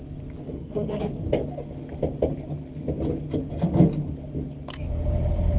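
Engine of a stock 1960 Willys Station Wagon idling steadily, with scattered light knocks and clicks over it; about five seconds in, the engine note grows louder and fuller.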